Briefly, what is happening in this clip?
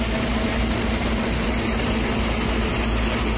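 Tractor diesel engine running steadily under load, driving a PTO-mounted 6x6 water pump, with the even rushing hiss of the pump's water discharge.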